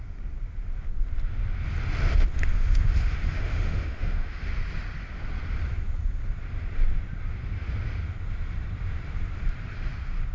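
Splitboard sliding and carving through powder snow, a steady hiss of spraying snow under heavy wind buffeting on the action camera's microphone. It swells briefly about two seconds in, with a few sharp ticks.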